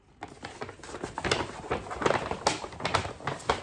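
Paper rustling and crinkling as printed wrapping paper is handled and pulled open. A dense run of crackles starts about half a second in.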